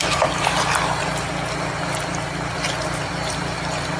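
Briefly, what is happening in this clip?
Stir-fry of beef skin and vegetables bubbling and sizzling in a wok over a steady low hum, with a few sharp clicks of a utensil against the pan.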